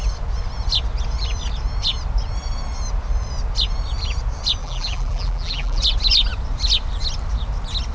Berlin, Tempelhofer Feld - field ambience /w birds
08:06 Berlin, Tempelhofer Feld - field ambience